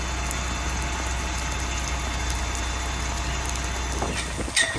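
Jeep Cherokee idling steadily with a low, even hum. Near the end, a brief sharp sound with a high tone.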